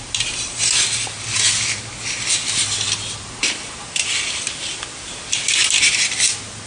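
Stacked plastic-roadbed HO-scale curved track sections clicking and rattling against each other as they are handled and pulled apart, with a busier clatter about five seconds in.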